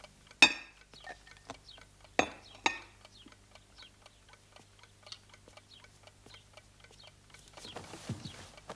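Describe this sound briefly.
A mechanical clock ticking steadily.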